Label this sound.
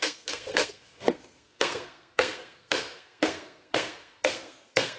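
knife chopping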